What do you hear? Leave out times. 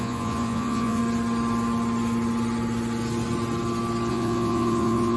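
Hydraulic power unit of a horizontal scrap-metal baler running: the electric motor and hydraulic pump give a steady hum with a pitched whine.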